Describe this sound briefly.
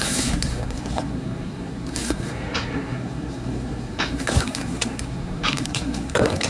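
Fine-tip ink pen scratching across sketchbook paper in short strokes.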